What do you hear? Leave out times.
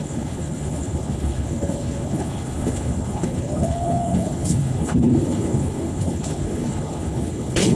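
Inside a passenger train carriage as it pulls slowly out of a station.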